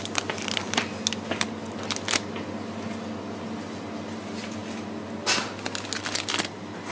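Plastic sweets wrapper crinkling and crackling in the hands as it is handled and opened, with a longer rustle about five seconds in. A steady low hum runs underneath.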